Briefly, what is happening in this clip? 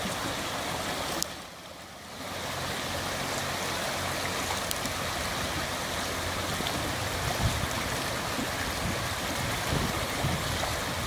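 Muddy floodwater rushing steadily along a river bed swollen by heavy rain.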